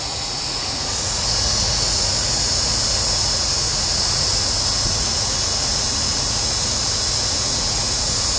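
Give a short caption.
Vane pump driven by an electric motor running on a test rig, a steady high-pitched whine over a low hum.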